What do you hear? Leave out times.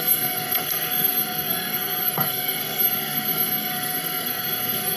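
Steady electrical hum and hiss, with a few light clicks and taps from hands working cookie dough.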